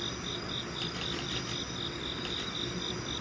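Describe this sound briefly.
Crickets chirping in a steady, fast pulsing trill.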